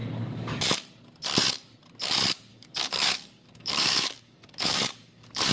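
Wheel lug nuts being run tight with a power wrench: about seven short, loud rattling bursts, one after another, from about half a second in.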